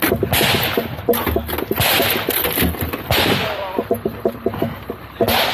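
Gunfire on a practical-shooting stage: about six shots at irregular intervals, each with a long echoing tail, with a pause of about a second and a half before the last shot. A rapid light ticking runs underneath.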